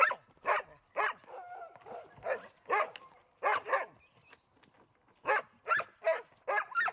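Sled dogs barking: about a dozen short, sharp barks in quick succession, with a brief pause a little past the middle.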